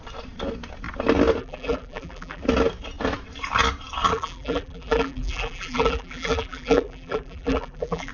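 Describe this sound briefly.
Thin ice being bitten and chewed: a dense, continuous run of sharp, brittle cracks and crunches.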